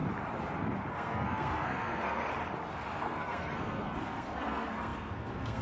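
Steady outdoor street noise: road traffic hum with wind on the microphone.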